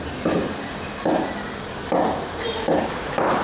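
Chinese cleaver slicing king oyster mushrooms on a wooden cutting board: about six separate chops, each a short knock of the blade striking the board, a little under one a second.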